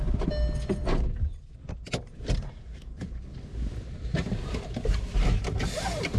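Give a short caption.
Car cabin noise while driving: a steady low road rumble with scattered small clicks and knocks.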